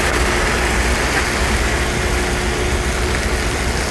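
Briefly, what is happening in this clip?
Hot, freshly boiled honey-and-sugar syrup sizzling and crackling as it is ladled over baklava straight from the oven.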